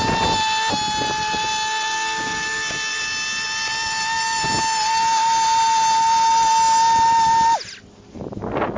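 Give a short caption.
Electric grinder running at speed with a steady high whine, sharpening the blade of an edging shovel.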